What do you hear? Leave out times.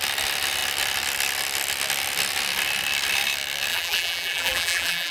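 Working RC model wood chipper running with a steady high whine and grinding while the truck's crane grapple feeds branches into it.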